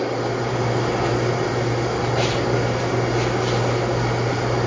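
Commercial rotisserie smoker running with a steady mechanical hum, its motor and fan turning the racks, with a few faint light clicks about halfway through as the turkeys go back onto the racks.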